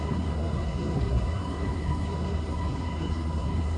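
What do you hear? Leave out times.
Helicopter heard from inside its cabin: a steady, loud rotor and engine noise with a high whine that holds one pitch throughout.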